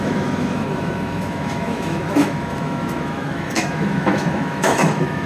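Fast-food kitchen work during burger assembly: several sharp knocks and clicks, the loudest about five seconds in, over the steady hum of kitchen equipment.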